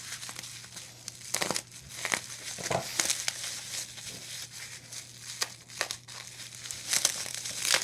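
Packaging crinkling as it is unwrapped by hand, with irregular sharp crackles.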